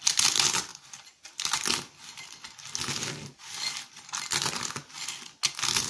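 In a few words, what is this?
soap crunching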